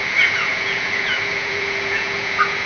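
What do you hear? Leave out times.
Aseel chickens giving short, high peeping chirps, scattered all through while they feed on rice.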